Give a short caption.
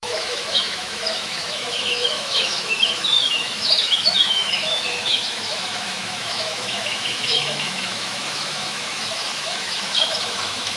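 Small songbirds chirping and twittering.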